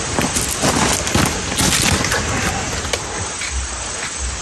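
Hard-cooked skin and meat of a roasted whole pig crackling and tearing as the ham is cut and pulled away from the carcass. A handful of sharp cracks fall in the first two seconds, the loudest about two seconds in, then it goes quieter.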